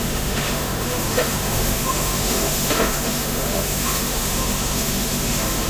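Bitter gourd and onion sabji sizzling in a pan over a low gas flame, a steady soft hiss with a few faint ticks.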